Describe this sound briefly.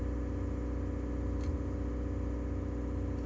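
A steady machinery drone with several held low tones, with a few sharp clicks and taps over it now and then from the steel wire rope strands and metal spike being worked by hand in splicing.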